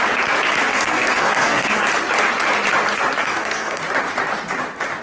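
Audience applause with many hands clapping, thinning and fading toward the end.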